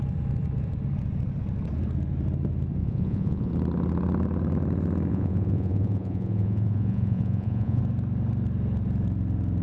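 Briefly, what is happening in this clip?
Harley-Davidson touring motorcycle's V-twin engine running under way.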